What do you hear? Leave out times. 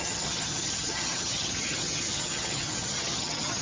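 Steady machine noise of an automatic dough sheeting and make-up line running: motors, rollers and conveyor belts, with a strong even hiss and no pauses.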